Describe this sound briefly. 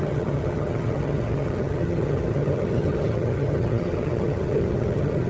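Cozy MKIV canard airplane's engine and pusher propeller running with a steady low drone, heard from inside the cockpit during the landing flare as the plane bleeds off speed over the runway.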